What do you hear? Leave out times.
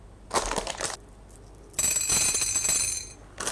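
Unpopped popcorn kernels poured and dropped onto a glass plate, clattering and clinking in several bursts.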